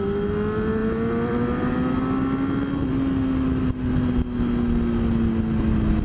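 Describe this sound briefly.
Honda CBR954RR's inline-four engine under way.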